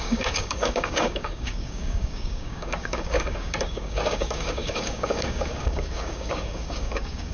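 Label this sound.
screwdriver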